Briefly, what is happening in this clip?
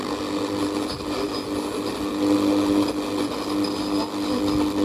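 Sony CXA1619 radio receiver board playing through its speaker on the shortwave band: a steady drone of several held low tones over hiss.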